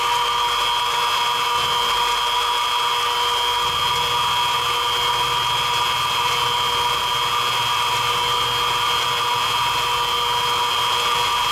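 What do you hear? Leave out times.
Mini mill running with a steady whine as a four-flute 3/8-inch end mill cuts a full-width slot about a quarter inch deep in Delrin plastic. The cut goes through the Delrin very easily.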